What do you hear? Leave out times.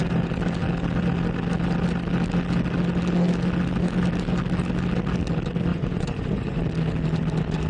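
Sport motorcycle engine running at a steady road speed, heard along with wind and road noise on a wet road.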